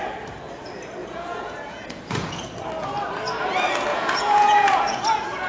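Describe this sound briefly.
Volleyball rally in a large indoor hall.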